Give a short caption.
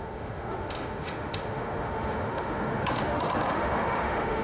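Clicks and knocks of hand work on a car engine: a new Delphi ignition coil being pushed down onto its spark plug and its hold-down bolt tightened with a ratchet, in a handful of separate sharp clicks.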